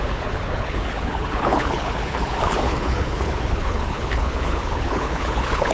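Steady rush of shallow river water flowing over rocks and a small weir, with a few faint splashes about one and a half, two and a half and five and a half seconds in.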